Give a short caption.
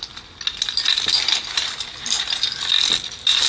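Rustling and light irregular clicks and clinks of hands working with tulle and small objects on a table.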